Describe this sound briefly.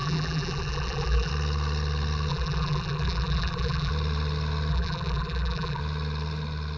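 Farm tractor's diesel engine running steadily as the tractor drives along the road.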